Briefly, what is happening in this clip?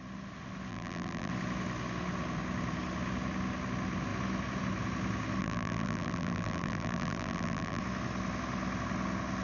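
Schlüter Super 1500 TVL tractor's diesel engine running steadily under load while pulling a plough through the ground.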